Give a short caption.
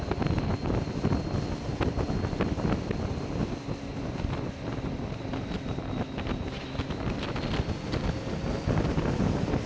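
Motorcycle riding along with its engine running and wind rushing over the microphone.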